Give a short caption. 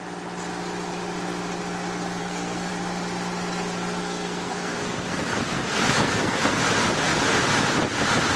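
Steady engine hum of a 4WD heard from inside its cabin.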